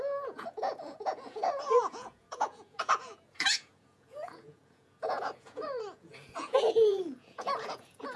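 Baby laughing in short bursts of rising and falling pitch, with a pause of about a second midway.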